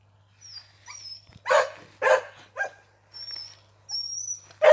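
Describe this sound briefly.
Ducklings peeping in thin, high, wavering calls.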